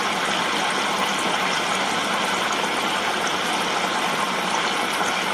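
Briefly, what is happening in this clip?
Potato chips frying in hot oil in a small electric deep fat fryer with the lid off: a steady sizzling hiss of bubbling oil.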